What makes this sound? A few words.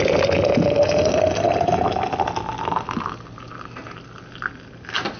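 liquid filling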